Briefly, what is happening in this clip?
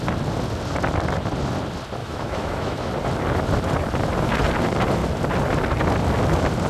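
Strong storm wind buffeting the microphone in gusts, over heavy surf breaking on a rocky shore and breakwater. The sound is loud and continuous, with a deep rumble from the wind on the microphone.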